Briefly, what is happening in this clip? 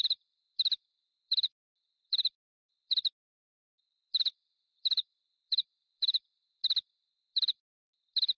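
Cricket chirping.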